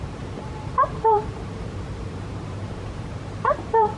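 Bearded collie puppy giving short high whimpering yelps, two in quick succession about a second in and two more near the end.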